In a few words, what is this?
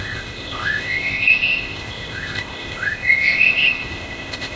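bird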